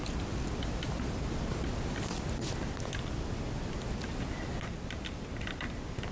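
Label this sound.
Lego bricks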